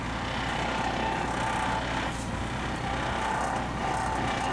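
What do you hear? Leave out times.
Excavator engine running under load with hydraulic whine as its pressing head pushes a wooden post down into the soil.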